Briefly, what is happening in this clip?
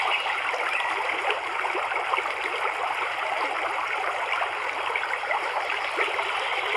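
Steady running water, a continuous stream-like trickle and rush that holds even throughout without breaks.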